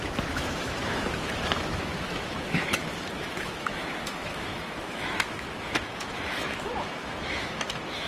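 Footsteps on wet rock and sharp clicks of trekking-pole tips striking stone, a few seconds apart, over a steady rushing noise.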